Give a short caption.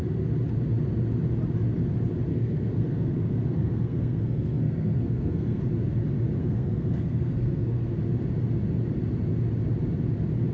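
Steady low cabin rumble of a Boeing 787-8 Dreamliner in flight, the engine and airflow noise heard from a window seat, even and unchanging throughout.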